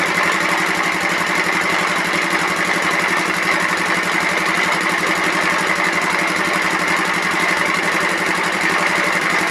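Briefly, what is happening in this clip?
A sawmill's stationary engine and machinery running steadily at idle, with a constant hum and a steady higher whine, not cutting.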